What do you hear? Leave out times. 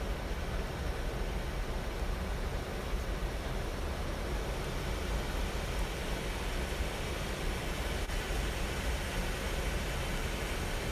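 Steady low rumble of engine and airflow noise inside the flight deck of a Boeing 777 freighter.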